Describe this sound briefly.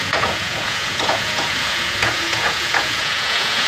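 Chicken pieces and garlic sizzling in hot oil in a wok, with a spatula scraping and knocking against the pan as they are stirred. The sizzle is steady.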